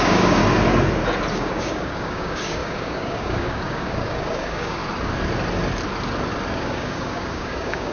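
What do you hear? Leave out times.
City bus running close by.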